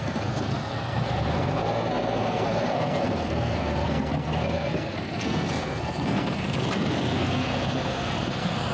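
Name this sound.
backhoe loader engine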